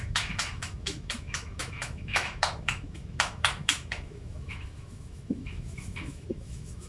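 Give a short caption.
Massage tapping.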